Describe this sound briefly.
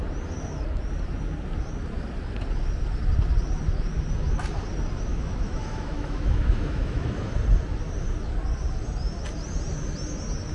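Outdoor town ambience: a steady low rumble.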